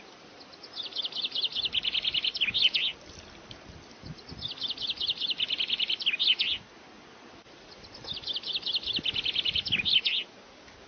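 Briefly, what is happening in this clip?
Songbirds: a few short chirps.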